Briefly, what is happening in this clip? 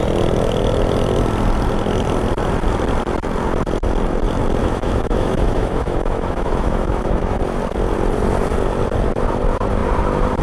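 Motorcycle engine running under way.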